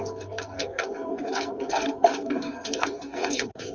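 Water at a boil in an aluminium pot, bubbling with faint, irregular small pops and ticks.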